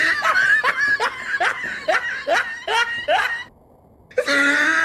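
Young people laughing hard: a loud run of rapid 'ha' pulses, two or three a second. It breaks off a little before four seconds in, then starts again with a high held squeal.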